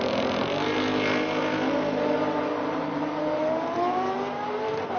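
A drag-racing car and a sport motorcycle launching off the line and accelerating hard down the strip, engine pitch climbing steadily from about half a second in.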